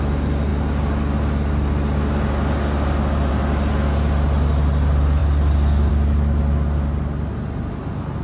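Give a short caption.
Engine of construction-site plant running steadily.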